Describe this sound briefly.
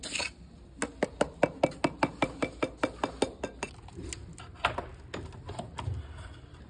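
Scrapes and knocks of masonry hand tools, a trowel and shovel, working wet concrete.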